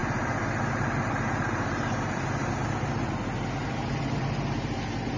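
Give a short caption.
Mahindra 265 DI tractor's three-cylinder diesel engine running steadily at constant speed, driving a PTO-mounted dewatering pump, with water from the pump outlet rushing and splashing onto the ground.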